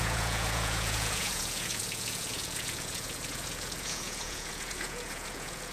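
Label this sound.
car engine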